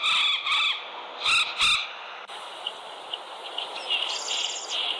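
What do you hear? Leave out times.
Recorded wild-bird calls played back from a bird-sound app.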